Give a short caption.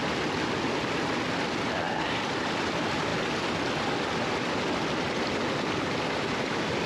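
Waterfall and mountain stream rushing over boulders: a steady, dense hiss of running water that does not change.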